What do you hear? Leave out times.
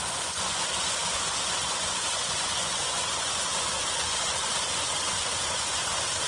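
Small waterfall spilling over a rock ledge into a pool, a steady rushing splash.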